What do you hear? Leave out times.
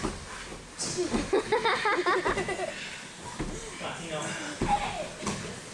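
Indistinct chatter and calls from several children and adults, overlapping, with scattered short knocks and thumps.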